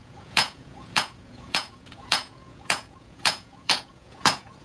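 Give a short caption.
Hand hammer forging a red-hot steel meat cleaver blade on an anvil.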